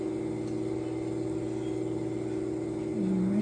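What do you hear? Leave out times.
Electric pottery wheel motor humming steadily as the wheel spins.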